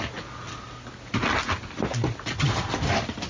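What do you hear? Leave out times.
A few light, scattered clicks and rustles of small objects being handled and moved about, with quiet between them.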